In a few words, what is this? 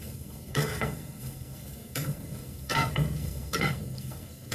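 spatula on pan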